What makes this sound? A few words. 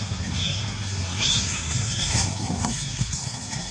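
animal calls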